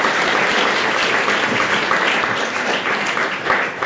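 Audience applauding: dense, sustained clapping from many hands.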